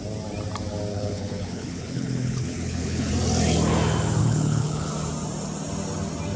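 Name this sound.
vehicle engine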